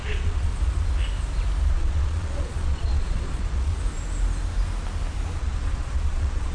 vianden, camping place, morning atmo
In the early morning at the camping place. Silent voices from behind the thin tent walls, a little wind, birds and the deep resonant bass of some traffic.
Vianden, Campingplatz, Morgenstimmung
Am frühen Morgen auf dem Campingplatz. Leise Stimmen hinter den Zeltwänden, ein kleiner Wind, Vögel und der tiefe Bass von etwas Verkehr.
Vianden, terrain de camping, ambiance matinale
Tôt le matin sur le terrain de camping. Des voix discrètes derrière la fine toile des tentes, un petit vent, des oiseaux et le bruit sourd du trafic routier.
Project - Klangraum Our - topographic field recordings, sound objects and social ambiences